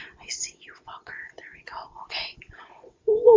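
A woman whispering softly, then speaking aloud near the end.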